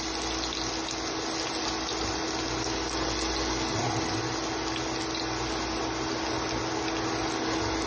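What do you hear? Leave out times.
Chopped onion sizzling steadily in hot oil in a nonstick pan as it sautés, with a steady low hum underneath.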